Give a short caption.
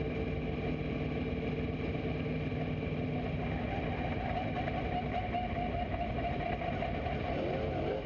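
Dirt late model race car's V8 engine running loudly, heard from inside the cockpit, its pitch rising and falling a little as the throttle changes.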